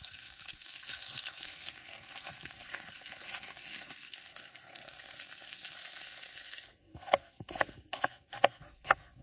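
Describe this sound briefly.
Kitchen prep and frying: a knife chopping shallots on a wooden cutting board in a run of quick, even strokes, and diced potatoes sizzling in a pot with a steady hiss while a wooden spoon stirs and knocks against it.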